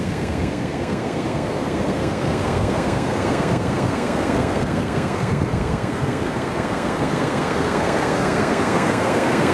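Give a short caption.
Ocean surf breaking and washing up the beach in a continuous rushing wash that swells and eases, with wind buffeting the microphone.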